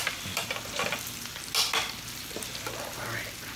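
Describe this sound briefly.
Meat sizzling steadily on a Korean barbecue grill, with irregular sharp clicks of metal tongs against the grill and pan as food is turned and served.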